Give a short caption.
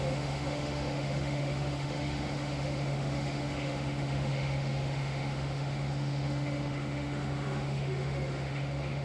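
Heavy truck's diesel engine idling steadily: one low, even tone with a rapid pulsing beneath it.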